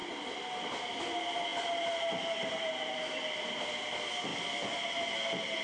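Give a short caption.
A JR West 227 series electric train slows into the platform. A motor whine falls slowly in pitch as it brakes, a high steady squeal sits above it, and the wheels click over the rail joints.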